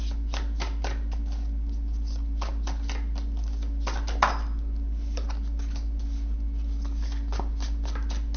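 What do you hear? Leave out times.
Tarot deck being shuffled by hand and cards laid onto a wooden table.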